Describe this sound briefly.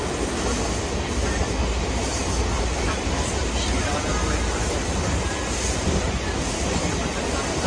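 Mumbai suburban local electric train running at speed, heard from its open doorway.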